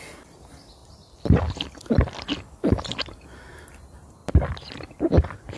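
Footsteps on a hill path: five heavy, unevenly spaced thuds, picked up close to the microphone.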